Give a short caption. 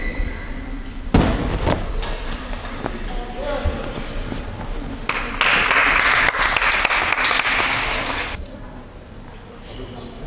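A gymnast landing on floor mats during a floor routine.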